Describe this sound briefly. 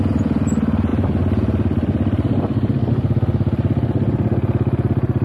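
GPX Moto FSE300R dirt bike engine running steadily under the rider, its pitch swinging up and down with the throttle a few times.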